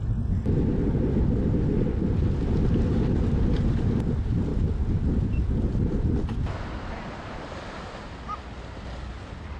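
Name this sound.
wind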